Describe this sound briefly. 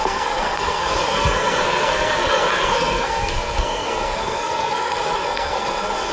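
Portable gas camp stove burner hissing steadily under a frying pan of heating olive oil, with a few light clicks and knocks from plastic lids and containers being handled.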